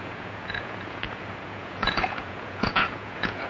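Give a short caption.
Sparse small clicks, knocks and rustles of objects being handled and people moving in a room.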